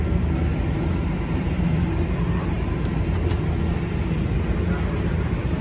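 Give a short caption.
Steady low engine rumble heard from inside an airport apron bus.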